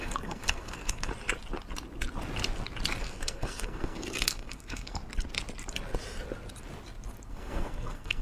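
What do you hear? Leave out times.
Eating spicy sea snails: wet sucking and chewing as the meat is drawn from the shells, with irregular clicks of shells knocking together and against the plate as they are picked through.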